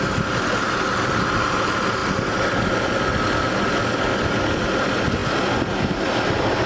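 Toyota Land Cruiser engine idling steadily with the air conditioning on, while R134a refrigerant is charged into the system. A steady, higher-pitched hum rides over the idle and fades about halfway through.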